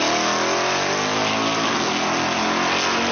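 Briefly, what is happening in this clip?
Drag cars' engines idling at the starting line with a deep, steady rumble.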